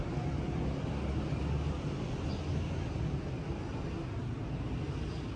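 Steady low rumble of city traffic heard from an open courtyard.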